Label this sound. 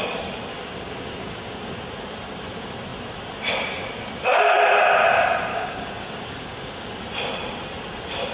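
breathing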